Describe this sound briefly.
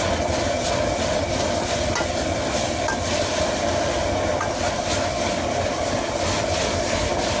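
High-power outdoor gas wok burner running steadily under a carbon steel wok, with food sizzling and stir-frying as it is tossed. A handful of sharp clicks from the metal ladle striking the wok.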